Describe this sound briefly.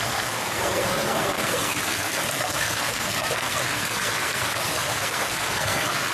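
Steady rush of a small mountain creek flowing, fairly faint.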